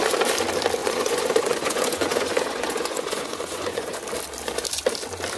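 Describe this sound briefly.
Plastic toy dump trucks coupled in a line, their plastic wheels rolling and rattling over rough concrete as they are pulled along on a string, a continuous grinding rattle with small clicks.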